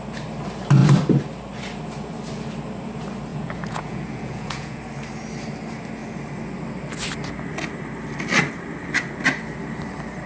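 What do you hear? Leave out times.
Several sharp knocks and taps on a wooden table top over a steady low workshop hum.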